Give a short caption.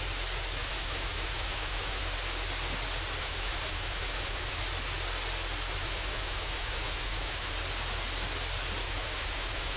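Loud, steady static hiss with a low electrical hum, unchanging throughout: noise on the audio feed that covers any sound in the room.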